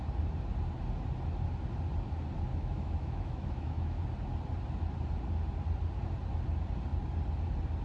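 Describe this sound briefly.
Steady low road and engine noise inside a car's cabin while it is driven along a highway.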